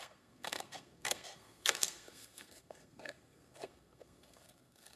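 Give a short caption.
Scissors cutting through thin cardboard: a long run of short, irregular snips.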